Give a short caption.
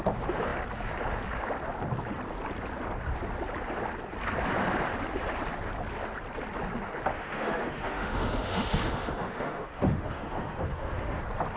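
Wind buffeting the microphone in uneven gusts over a rush of water along a boat under way.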